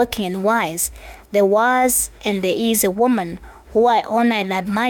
Makokoba, Bulawayo, Zimbabwe - Soneni celebrates her mother…
…and all the mothers raising children with disabilities. We recorded an interview and some of her poems with Soneni in her home. It’s about midday and a party was getting into full swing across the road…
Soneni Gwizi is a writer and poet, an award-winning activist for the rights of women and differently abled people, a broadcaster with ZBC and currently an UNWTO ambassador 2013.
27 October, ~14:00